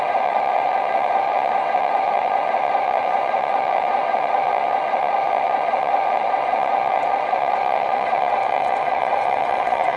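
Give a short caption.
MTH O-gauge Rio Grande F-unit diesel set running under its onboard sound system: a steady diesel engine drone with a high whine over it, along with the model's motors and wheels on the track.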